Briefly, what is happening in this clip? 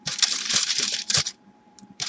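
Paintbrush scrubbing and mixing acrylic paint on an aluminium-foil-covered palette: a scratchy, crinkly rustle.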